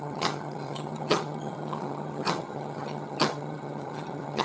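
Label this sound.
eating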